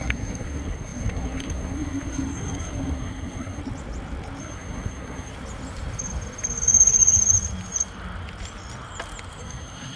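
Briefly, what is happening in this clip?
A mountain bike rolling on pavement: its knobby tyres give a steady hum, with low wind and road rumble.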